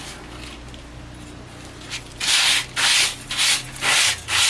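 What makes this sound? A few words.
broom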